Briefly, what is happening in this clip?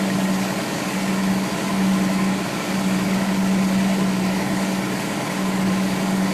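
Massey Ferguson 1200 tractor's six-cylinder diesel engine running at a steady working speed while pulling a trailed field sprayer, heard from inside the cab. It makes a constant drone with a strong low hum that dips briefly a few times.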